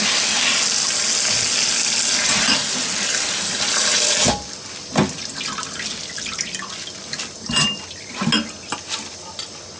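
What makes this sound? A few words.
water tap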